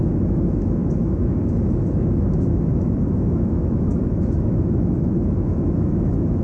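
Steady, loud cabin noise inside a Boeing 737-800: the rumble of its CFM56 jet engines and the airflow past the fuselage, low and unchanging, with a few faint light clicks.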